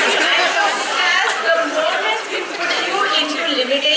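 Speech only: indistinct talking and chatter from several voices in a large hall.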